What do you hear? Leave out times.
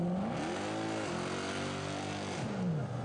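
Mercedes-AMG car engine revving and accelerating hard, its pitch climbing and dropping again and again with each blip and gear change.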